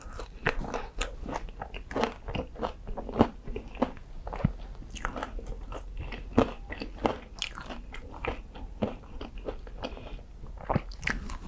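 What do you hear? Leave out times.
A person biting and chewing Hong Kong egg waffle: a dense run of short crisp bites and chewing clicks.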